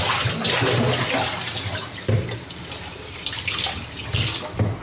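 Kitchen tap running into a plastic bowl in a sink, splashing as the bowl is rinsed, loudest about a second in. A sharp knock comes about two seconds in and two more near the end as things bump against the sink.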